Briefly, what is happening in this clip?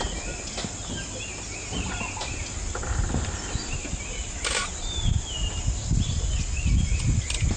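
A vehicle engine runs loudly.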